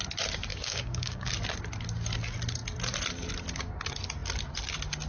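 Aluminium foil wrapper of a chocolate bar crinkling as it is unwrapped by hand: an irregular run of small crackles that keeps on throughout.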